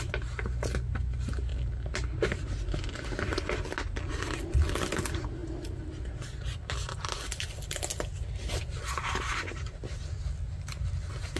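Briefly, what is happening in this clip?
Paper stickers being peeled off their backing sheet and handled, with the sticker-book pages rustling and crinkling under the hands. Irregular scratchy peels and small sharp ticks.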